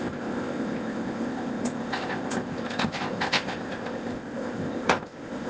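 Monzana hot-air fryer's fan running with a steady whir while it cooks. Several short clicks and knocks come over it, mostly in the middle, as a kitchen cupboard door is shut and things are handled.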